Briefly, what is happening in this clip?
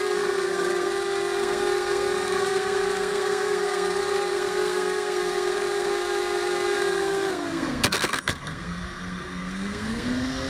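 Electric motors and propellers of an FPV drone, heard through its onboard camera, giving a loud steady whine that wavers slightly in pitch.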